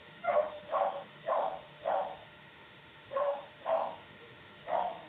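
A run of short animal calls: four about half a second apart starting just under half a second in, then two pairs.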